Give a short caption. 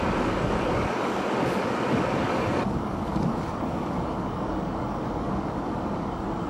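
Blizzard wind blowing hard on the microphone, mixed with the sound of vehicles on a snow-covered road.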